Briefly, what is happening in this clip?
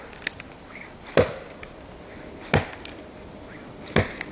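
An axe chopping into a log.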